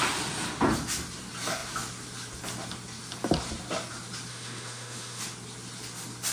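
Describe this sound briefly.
Handling noise as an acrylic snake enclosure is put back into a plastic rack tub.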